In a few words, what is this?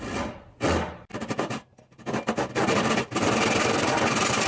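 handsaw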